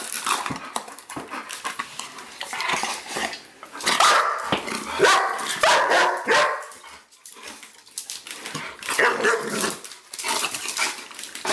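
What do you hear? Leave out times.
German Shepherds barking excitedly in play, in several loud bouts of rapid barks with short pauses between.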